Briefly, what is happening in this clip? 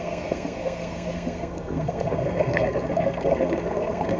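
Scuba diver breathing through a regulator underwater.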